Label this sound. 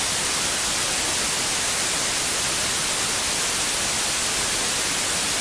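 static noise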